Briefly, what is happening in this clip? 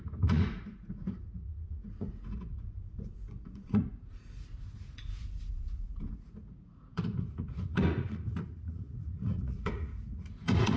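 Handling noises from fitting a carbon fiber mud guard to a car's wheel arch: irregular clicks, taps and rubbing of the panel and its spacers and screws, with a few sharper knocks.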